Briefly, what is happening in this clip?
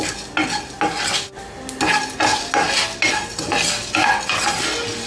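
Wooden spatula stirring whole spices (fennel, cumin, coriander seeds, black peppercorns and dried red chillies) as they dry-roast in a nonstick pan.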